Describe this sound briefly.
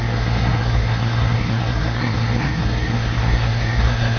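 Avant 635 compact loader's diesel engine running steadily under work.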